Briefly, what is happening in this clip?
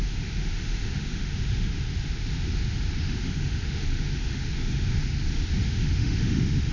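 Seljalandsfoss waterfall: a loud, steady rush of falling water pounding into its plunge pool, heard close up from behind the fall.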